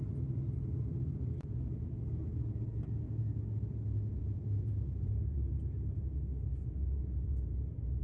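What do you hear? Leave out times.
Cabin noise of an ATR 72-600 taxiing, its Pratt & Whitney PW127 turboprops running: a steady low rumble.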